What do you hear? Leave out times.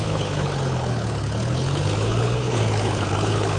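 Mahindra 265 DI tractor's three-cylinder diesel engine working in sand, its speed rising and falling over and over.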